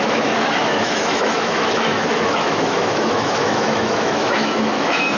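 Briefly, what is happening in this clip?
A WDM-3D diesel-electric locomotive passes at close range on the adjacent track: a loud, steady rumble of its engine and its wheels on the rails.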